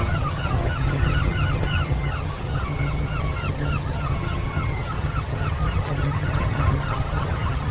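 Birds calling in rapid series of short hooked notes, about five a second, with a few longer drawn-out calls among them, over a low rumble.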